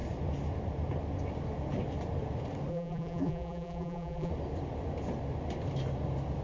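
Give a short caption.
Dennis Enviro500 MMC double-decker bus heard from inside on the upper deck: the engine and drivetrain tone drops as it slows, rises as it pulls away, holds steady.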